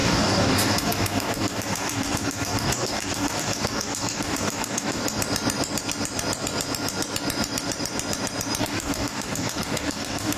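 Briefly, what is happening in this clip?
Pulsed laser welding machine firing a fast, even train of snapping ticks in two long runs, each ending with a brief rush of noise, over a steady machine hum.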